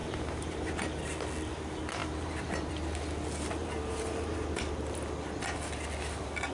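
Sharp metal-on-metal clanks from a hand-worked under-sidewalk boring tool as it is driven into the ground, seven strikes at uneven intervals, over a steady low hum.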